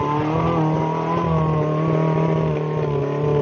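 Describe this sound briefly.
Extreme-class tubular off-road buggy's engine held at high revs under load as it climbs a steep, muddy slope.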